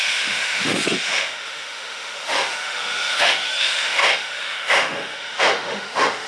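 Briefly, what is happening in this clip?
Steam locomotive starting a train.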